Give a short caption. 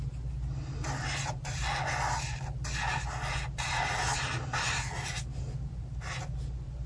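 A felt-tip marker drawing on paper: faint scratchy strokes, broken by short pauses where the tip lifts off the page, over a low steady hum.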